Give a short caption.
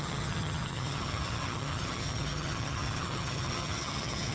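Grob G115 single-engine propeller aircraft heard from inside its cockpit on final approach: a steady engine and propeller drone over rushing wind.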